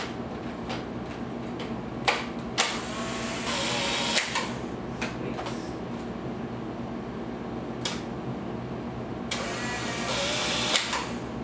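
Polaroid SX-70 instant camera run with an empty film pack to test it: sharp clicks as the pack goes in and the film door shuts, then the camera's ejection motor whirs for under two seconds. Near the end the motor whirs again for about a second and a half as the shutter is fired.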